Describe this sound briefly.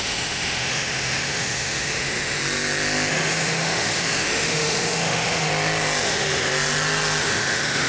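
Engine of a 6,200 lb two-wheel-drive pulling truck running hard at full throttle while it drags a weight-transfer sled, its pitch wavering a little as the load builds.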